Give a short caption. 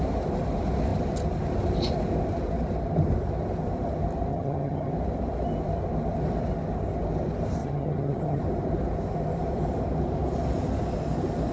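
Steady low rumble of tyre and engine noise heard inside a car cabin while driving at motorway speed.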